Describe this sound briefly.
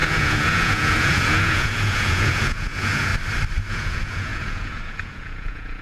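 Motocross bike engine at full throttle, heard from the rider's helmet: it climbs in pitch over and over as it is wound out through the gears and drops off briefly when the throttle is closed.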